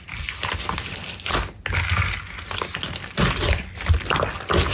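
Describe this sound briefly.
Slime being squeezed and pressed by hand: a dense run of crackles, clicks and pops.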